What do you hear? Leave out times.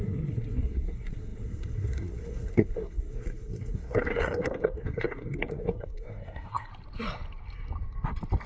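Underwater sound through a diving camera housing: a steady low rush of water against the housing as the spearfisher swims.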